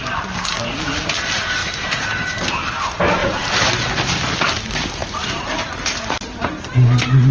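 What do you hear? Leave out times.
Voices of people talking among footsteps and scattered clicks and knocks.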